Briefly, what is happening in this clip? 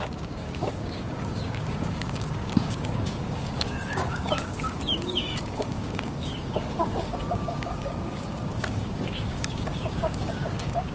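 Chickens clucking in short runs of quick, evenly spaced clucks, with scattered high chirps.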